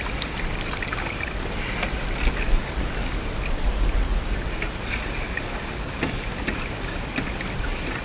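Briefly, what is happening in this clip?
Single sculling boat being rowed: sculling oar blades dipping and pulling through the water with light splashing and gurgling, a few sharp knocks from the oars and rigging, over a low rumble that swells and fades.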